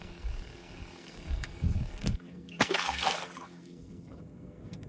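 Low bumps and rumble of handling at first, then about three seconds in a sharp, short splash of lake water close to the microphone, as a hooked crappie is brought to the surface beside the boat.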